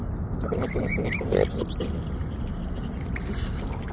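Juvenile swans feeding with their bills in shallow water: a short burst of snuffling, sputtering sounds from about a second in, with a couple of brief rising squeaks.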